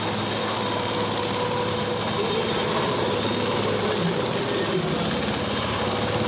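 Military transport helicopter hovering low overhead: a steady, loud rotor and turbine din with a constant whine.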